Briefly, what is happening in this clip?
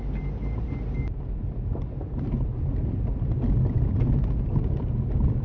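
Cabin noise of a car driving slowly over a rough, unpaved mountain road: steady low engine and tyre rumble with occasional knocks and rattles.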